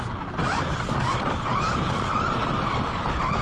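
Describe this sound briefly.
Radio-controlled car driving over pavement.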